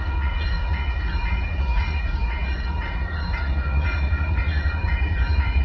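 Level-crossing warning bell ringing in quick, evenly repeated dings as the crossing gates come down, over a steady low rumble.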